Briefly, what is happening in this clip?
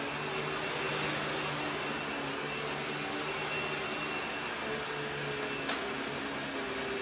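Hoover Tempo WidePath upright vacuum cleaner running steadily while pushed back and forth over carpet, sucking up shredded paper, with a thin steady high whine over the rush of its motor and air.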